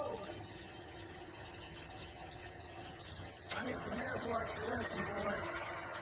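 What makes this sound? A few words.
serpentine belt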